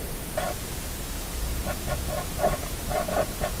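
Green Crayola felt-tip marker squeaking faintly on paper in a run of short, irregular strokes as words are written.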